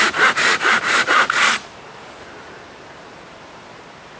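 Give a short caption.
Folding hand saw cutting through a small green tree trunk.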